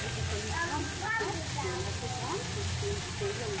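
Several people talking in the background over a steady sizzle of food cooking on a teppanyaki griddle.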